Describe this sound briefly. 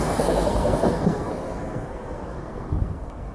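SEPTA electric regional rail train rolling past, its wheels and running gear rumbling on the rails, with two brief high-pitched bursts.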